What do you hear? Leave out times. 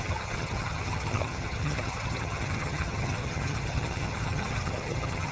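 Small rock waterfall spilling into a garden pond: steady splashing and trickling water.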